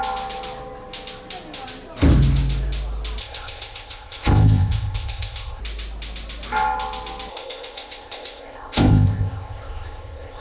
白沙屯拱天宮, Tongxiao Township - Inside the temple
Inside the temple
9 March 2017, 10:26